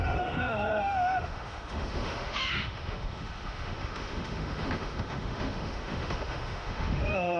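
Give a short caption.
Log-flume boat travelling along its water channel: rushing, splashing flume water and wind buffeting the microphone.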